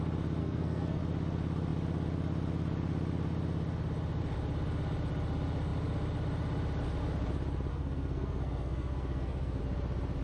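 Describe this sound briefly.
Kawasaki Vulcan Voyager VN1700's V-twin engine running steadily under way, heard from the rider's seat as a constant low drone mixed with road and wind noise.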